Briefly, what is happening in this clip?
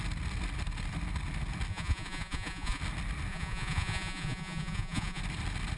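Steady wind rush over the microphone of a BMW R1200RT touring motorcycle cruising at motorway speed, with the drone of its flat-twin engine underneath. The wind noise swells for a few stretches.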